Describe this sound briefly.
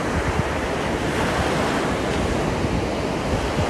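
Sea waves breaking and washing up a beach.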